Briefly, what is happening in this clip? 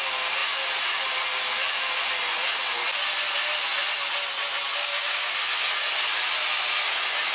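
Angle grinder grinding a weld bead flush on a steel plate, a steady grinding whine.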